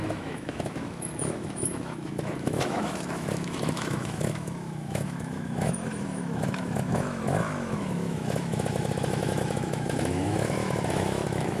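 Trials motorcycle engine running at low speed and being blipped with the throttle, its pitch repeatedly rising and falling in short revs. There is a spell of even, rapid pulsing at low revs about two-thirds of the way through, and a few sharp knocks along the way.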